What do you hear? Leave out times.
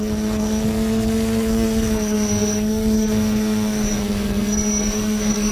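TBS Discovery quadcopter's brushless motors and propellers whining steadily in flight, with wind rumbling on the onboard microphone.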